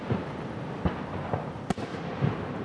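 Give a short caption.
Aerial fireworks display.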